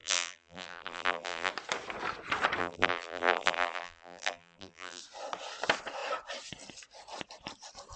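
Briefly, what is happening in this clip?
Hands rubbing and smoothing glued decorative paper over greyboard covers: a papery swishing in repeated strokes that come and go.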